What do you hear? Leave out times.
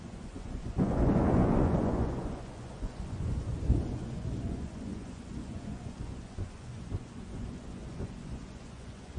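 Thunderstorm.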